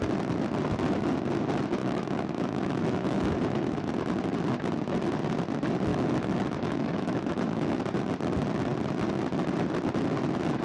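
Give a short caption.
Daytime fireworks display.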